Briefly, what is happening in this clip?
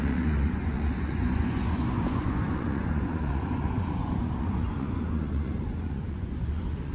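Road traffic on a wide multi-lane city street: a steady rush of passing car engines and tyres.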